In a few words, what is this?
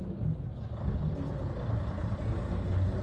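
bus engine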